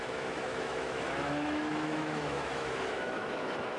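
Outboard motor running steadily, pushing a small aluminium boat under way, with wind and water rushing along the hull. Its pitch rises and falls briefly near the middle.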